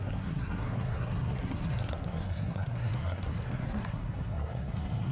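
Model train running fast along the track, heard from a camera riding on it: a loud, steady low rumble with light scattered clicking.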